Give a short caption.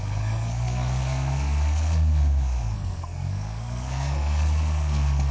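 Lifted pickup truck's engine revving up and down again and again as the truck crawls over boulders.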